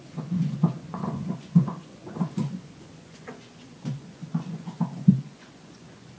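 Young puppies, about two weeks old, making short grunting and whining calls in quick succession; the calls stop about a second before the end.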